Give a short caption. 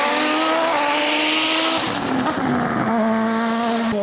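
Osella PA 2000 Turbo race car's turbocharged engine at racing revs, its pitch climbing and dropping again and again through gear changes and braking for bends.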